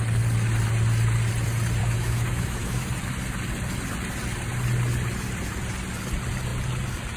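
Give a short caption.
Water from a small backyard pond waterfall splashing and trickling steadily into the koi pond, with a low drone that swells and fades underneath.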